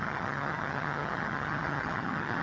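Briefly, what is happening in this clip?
Steady distant city traffic rumble from busy roads below, an even wash of road noise.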